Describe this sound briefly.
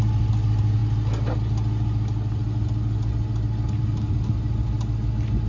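The 6.4-litre HEMI V8 of a 2021 Dodge Charger Scat Pack running steadily: an even low engine hum with faint light ticks over it.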